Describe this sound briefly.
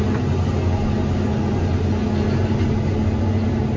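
Diesel engine of a Tigercat 234 log loader running steadily under working load, a deep steady hum that swells and eases slightly.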